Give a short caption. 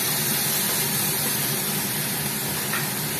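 Chopped tomato and onion with turmeric and salt sizzling in oil in a wok, stirred with a spatula.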